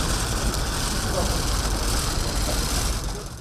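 Outdoor background noise: a steady low rumble and hiss with faint voices in it, starting to fade out near the end.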